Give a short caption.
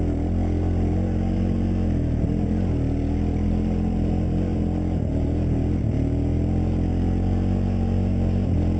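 ATV engine running loud and steady while riding, its pitch rising and falling with the throttle.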